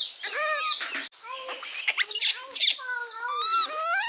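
Baby monkey calling with high, wavering cries: a short one near the start and a longer wavering one in the second half, with high chirps between them.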